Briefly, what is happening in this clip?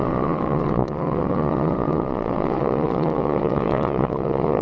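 Go-kart engine running at speed, heard from on board, its pitch rising and falling as it revs up and eases off.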